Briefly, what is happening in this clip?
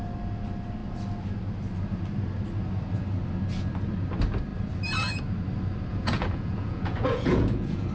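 Steady rumble and rattle of an Indian Railways passenger coach on the move, heard from the vestibule.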